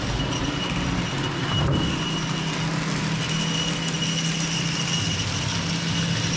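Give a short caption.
Model diesel locomotives running on the layout track: a steady motor whine and rolling-wheel rumble.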